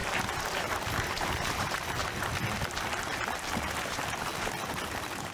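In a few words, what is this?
applause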